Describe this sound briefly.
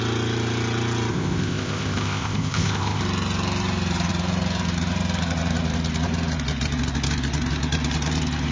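Engine of a custom drag motorcycle with a huge tractor-tire rear wheel, running and revved up and down over and over, with a few quick drops in pitch.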